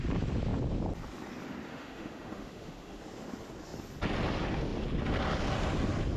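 Wind rushing and buffeting over the microphone of a camera moving down a ski run, with the hiss of skis sliding over packed snow. About half a second in it drops much quieter for some three seconds, then comes back loud with more hiss.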